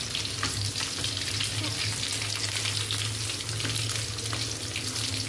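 Pieces of spiced, pre-cooked chicken (ayam ungkep) sizzling and crackling as they fry in hot oil in a steel wok, while a slotted metal spatula turns them. A steady low hum runs underneath.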